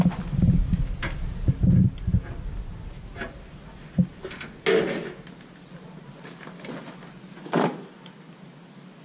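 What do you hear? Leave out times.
Scattered knocks and short scrapes as a long spirit level is moved and set against a plastered wall.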